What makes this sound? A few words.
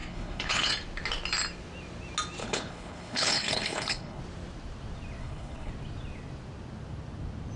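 glass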